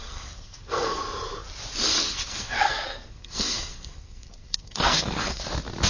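A few short wordless breaths and mouth sounds in the cold, each lasting under a second. About four and a half seconds in, frozen snow starts crunching under boots and being kicked up.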